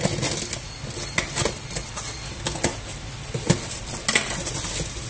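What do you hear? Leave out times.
Crackling and rustling of packing tape, plastic wrap and a cardboard box being torn open and handled, with many small irregular clicks.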